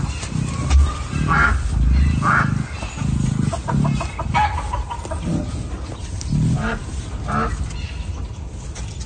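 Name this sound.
cavy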